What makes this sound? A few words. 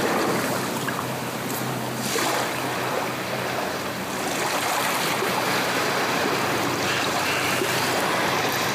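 waves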